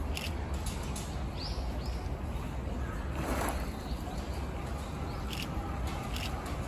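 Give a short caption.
Outdoor ambience.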